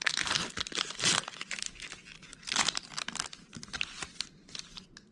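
A trading card pack's wrapper being torn open and crinkled, a dense run of crackles that thins out over the last couple of seconds.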